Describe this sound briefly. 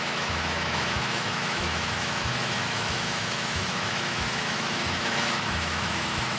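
Pressure washer with a turbo nozzle spraying water hard against the inside of an aluminum boat hull: a loud steady spray hiss over the machine's running motor.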